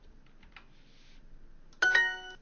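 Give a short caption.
Light clicks of typing on a computer keyboard.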